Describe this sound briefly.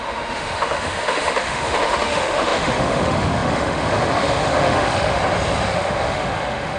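Southern electric multiple unit passing over a steel railway viaduct.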